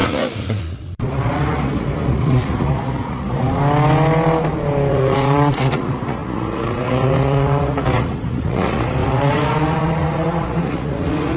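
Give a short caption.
Pickup truck engine revved hard again and again as the truck drifts.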